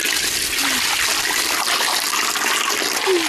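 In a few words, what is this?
pouring water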